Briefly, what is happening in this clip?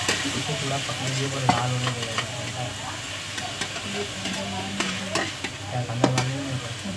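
Chopped onions and tomatoes sizzling in oil in a steel kadhai over a low flame, stirred with a metal spatula that scrapes and clicks irregularly against the pan.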